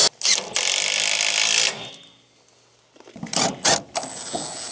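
Power drill whirring, stopping just after the start, then running again for about a second before winding down. A few light knocks and clicks follow near the end.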